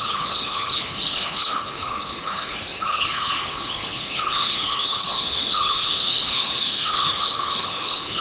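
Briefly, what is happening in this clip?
Forest ambience of insects chirping in steady, evenly repeating pulses at several pitches. A few short descending bird calls come now and then.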